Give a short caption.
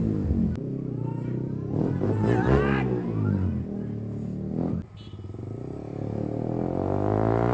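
Yamaha R15M's single-cylinder engine through a loud full aftermarket exhaust, revving up and falling back several times while riding.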